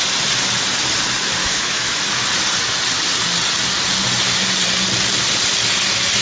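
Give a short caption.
N scale model trains running on a layout: a steady hiss with a faint low motor hum that fades in and out.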